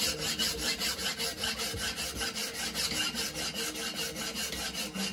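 Hand file rasping on the steel flange of an exhaust downpipe in quick, even strokes, taking off metal so the bolt head no longer rubs on the pipe.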